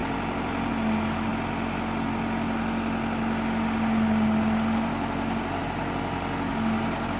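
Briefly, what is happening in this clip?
Case 580M backhoe's four-cylinder diesel engine running steadily at idle, its tone swelling slightly now and then.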